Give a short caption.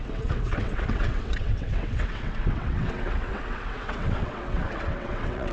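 Mountain bike riding a dirt trail: wind buffeting the microphone in a steady low rumble, with tyres rolling over dirt and rocks and scattered sharp clicks and knocks from the bike.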